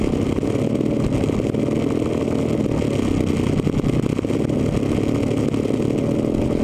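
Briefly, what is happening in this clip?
Engines of a large radio-controlled scale B-26 Marauder running steadily while it taxis, heard close to the engine nacelle from a wing-mounted camera.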